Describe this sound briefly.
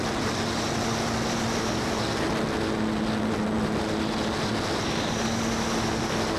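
Motor and propeller of a Calypso RC model plane running steadily in flight, heard from the plane's own onboard camera, with wind rushing over the microphone. The drone's pitch shifts slightly now and then, and a thin high whine rises and falls above it.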